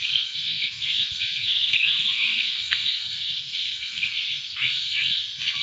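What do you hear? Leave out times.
A dense, steady chorus of rapid, high chirping and trilling calls.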